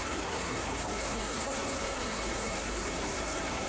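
Tractor engine running steadily, driving a PTO-powered centrifugal water pump, with a strong stream of water gushing from the outlet pipe into a tank.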